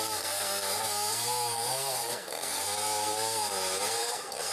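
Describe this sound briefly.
Two-stroke chainsaw running hard while cutting into a coconut palm trunk.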